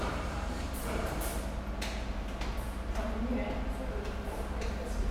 Place de Paris, Lyon, France - Couloir de parking SNCF Vaise
Dans les couloirs dune parking SNCF à Lyon Vaise (9e).
17 November 2017, ~18:00